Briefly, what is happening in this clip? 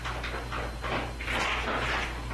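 Irregular rustling and scraping sounds.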